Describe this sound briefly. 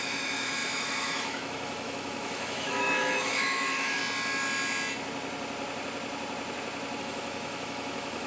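Belt-and-disc sander running.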